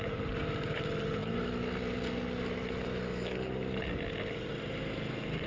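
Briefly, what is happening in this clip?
Small scooter and minibike engines running.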